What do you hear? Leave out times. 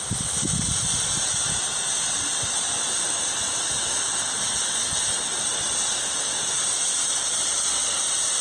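Wood fire burning under a pot of stewing chicken: a steady hiss with a few faint crackles.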